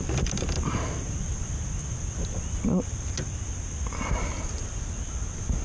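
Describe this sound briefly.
Fishing rod and baitcasting reel handled and cast from a kayak: scattered sharp clicks and knocks.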